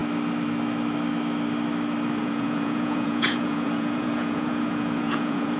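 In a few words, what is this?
background noise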